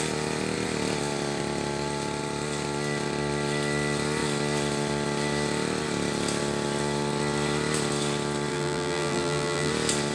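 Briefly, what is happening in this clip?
Backpack brush cutter running at high speed while cutting thick grass. Its engine pitch dips briefly several times.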